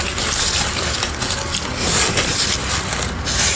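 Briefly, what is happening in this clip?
Close-up eating and handling noises at a table: scattered clicks and scrapes of chopsticks and fingers in a foam takeaway box, over a steady rushing hiss.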